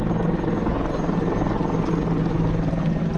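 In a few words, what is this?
helicopter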